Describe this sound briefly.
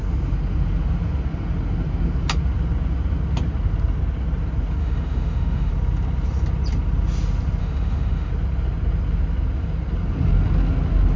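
Kenworth T680 semi truck's diesel engine idling, heard from inside the cab: a steady low rumble, with a few sharp clicks over it.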